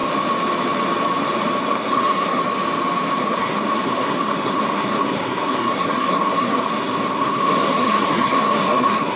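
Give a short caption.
Cabin noise of a Lockheed L-188 Electra in flight: the steady drone of its four Allison 501 turboprop engines and propellers, with a constant high whine.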